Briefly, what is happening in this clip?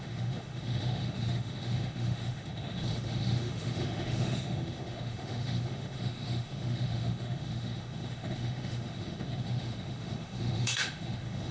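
Steady low machine hum.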